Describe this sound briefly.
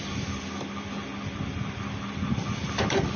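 Canon PIXMA iP2770 inkjet printer starting a print job: a steady motor hum with clusters of sharp mechanical clicks and clacks as the print-head carriage and paper feed move.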